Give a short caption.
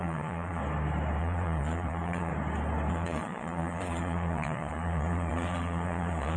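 Pakistan Railways passenger coaches rolling past, their wheels rumbling along the rails with irregular sharp clacks.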